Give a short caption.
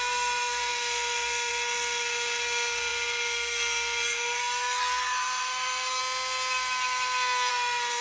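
Dremel rotary tool running steadily at high speed with a high whine, its cutting wheel sawing through a metal rod of a wire plant stand.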